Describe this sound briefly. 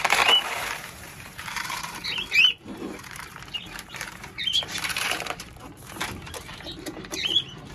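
Bursts of rustling and scraping as droppings and nest litter are tipped and knocked out of a cockatiel nest box into a pot, with a few short cockatiel chirps.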